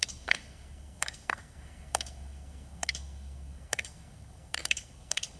Stromovka Park clapping action
clapping action for
ew maps of time workshop in Prague. 3 recordings were synchronized and merged to form this piece.